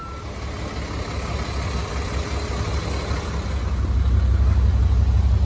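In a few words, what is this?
reversing alarm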